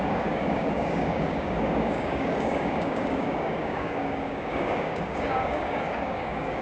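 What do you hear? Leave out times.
Metro train running, heard from inside the passenger car.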